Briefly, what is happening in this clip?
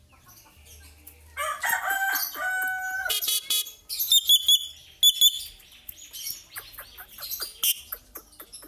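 Caged Javan myna calling: a run of held whistled notes.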